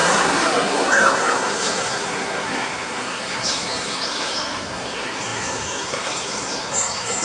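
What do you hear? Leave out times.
Outdoor urban ambience.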